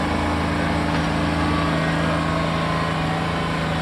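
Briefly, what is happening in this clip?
Kubota BX23S compact tractor's three-cylinder diesel engine running steadily while it works the loader and grapple; the engine note shifts a few times.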